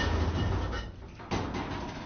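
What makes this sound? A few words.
knocking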